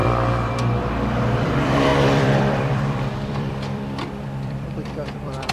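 Large V-twin cruiser motorcycle engine running, revved up twice, near the start and about one and a half seconds in, then settling back, with a couple of sharp clicks near the end.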